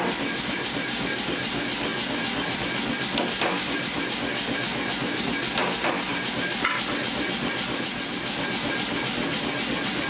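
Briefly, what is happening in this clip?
Hammer blows forging a red-hot high-carbon steel knife blank, struck in quick bursts of four to six over a steady background noise.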